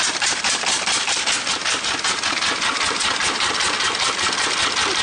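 Stationary flywheel engine running steadily, chugging in even beats at about six a second.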